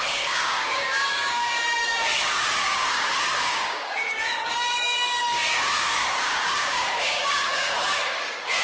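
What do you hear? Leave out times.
Children's kapa haka group shouting a haka chant loudly in unison.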